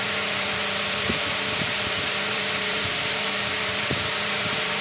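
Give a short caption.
Electric standing fan running steadily: an even whir of air over a low motor hum, with a few faint taps scattered through.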